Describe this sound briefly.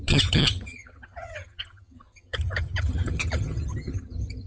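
A feeding flock of rose-ringed parakeets giving about a dozen loud, shrill screeches at irregular intervals, with fainter calls between.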